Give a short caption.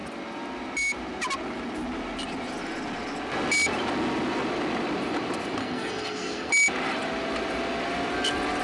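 Police patrol car's siren wailing in long rising and falling sweeps, heard from inside the cruiser over its engine and road noise during a high-speed pursuit.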